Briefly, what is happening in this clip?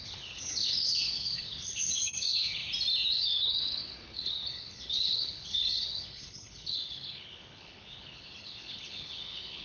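Songbirds singing.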